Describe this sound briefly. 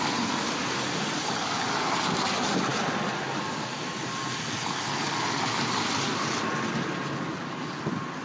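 A vehicle passing on a wet street.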